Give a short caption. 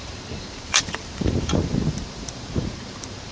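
Light hand work on the door.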